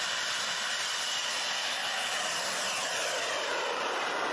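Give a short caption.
Radio-controlled model Airbus A380's four jet engines running at full takeoff power: a loud, steady rushing whine.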